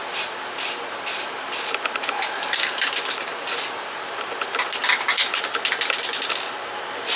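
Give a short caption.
Tan spray paint rattle can used in short, irregular bursts: quick clicks and spits with a few brief hisses, the nozzle giving a lot of spatter.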